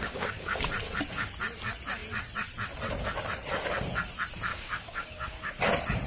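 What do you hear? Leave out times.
Animal calls.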